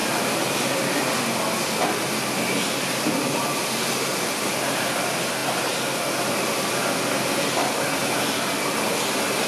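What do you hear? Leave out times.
Packaging-line machinery running steadily: belt conveyors carrying packs into a Cerberus 420 combination checkweigher, giving a constant machine noise with a faint high whine and a few light knocks.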